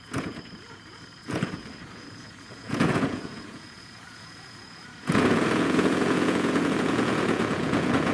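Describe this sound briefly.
Large-scale RC aerobatic airplane's engine: a few short pops as it is turned over.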